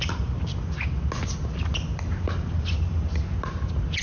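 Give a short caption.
Pickleball paddles hitting a plastic ball in rallies.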